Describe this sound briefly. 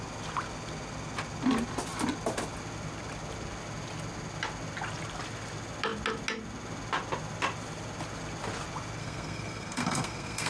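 Restaurant kitchen at work: a steady low hum under rapid runs of clattering and knocking from cookware and utensils.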